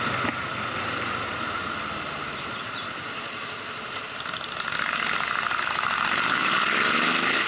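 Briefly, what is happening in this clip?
Motorcycle engine running while riding through traffic.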